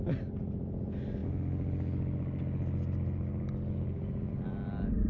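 Steady low drone of a RoRo ferry's diesel engines. A short sound falling in pitch comes about a third of a second in, and the low rumble grows louder near the end.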